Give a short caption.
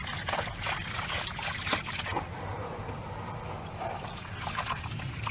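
A dried sand-cement bowl shape crumbled by hand into a tub of water: gritty crunching, with crumbs and chunks splashing into the water over and over.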